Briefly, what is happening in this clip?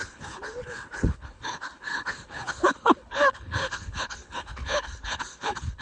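A woman's wordless excited exclamations and gasping laughter, short rising-and-falling "oh" and "wow"-like cries scattered through, with many small crackling clicks underneath.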